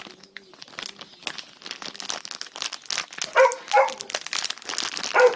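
Small dog giving three short yaps, two close together about halfway through and one near the end, over a steady crinkling rustle.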